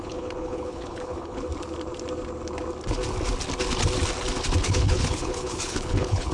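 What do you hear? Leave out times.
Mountain bike riding along a dirt trail: tyre and rattling noise over a steady hum, with scattered clicks.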